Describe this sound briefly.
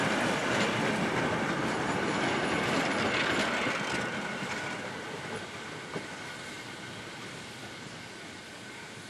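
Steam-hauled passenger coaches rolling past on the rails, wheels running over the track with a steady high wheel squeal.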